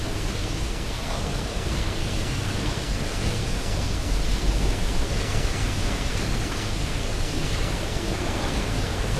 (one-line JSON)
{"title": "Perugia, Italy - quite recording in via dell'indipendenza", "date": "2014-05-23 13:03:00", "latitude": "43.11", "longitude": "12.39", "altitude": "462", "timezone": "Europe/Rome"}